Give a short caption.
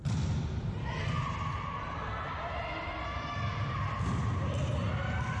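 Volleyball rally in a gym hall: the ball struck with thuds, feet on the court and players' shouted calls echoing in the hall.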